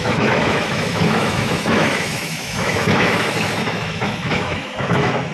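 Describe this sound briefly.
Volvo crawler excavator working, its engine and hydraulics running under load as the bucket scrapes and pushes through loose crushed stone. A rough, noisy rush that swells several times, with a few knocks of stone.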